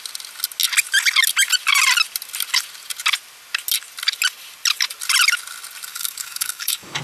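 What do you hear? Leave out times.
A screwdriver backing screws out of a TRS-80 Model 4 motherboard: a string of short, irregular squeaky scrapes and clicks as each screw turns.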